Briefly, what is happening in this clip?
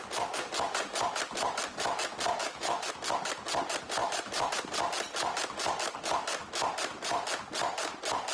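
Nerf Rival Hades pump-action, spring-powered blaster slam-firing: the pump is worked rapidly with the trigger held, each stroke ending in a sharp plastic clack as the spring releases a round.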